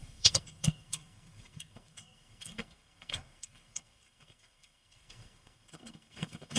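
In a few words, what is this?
screwdriver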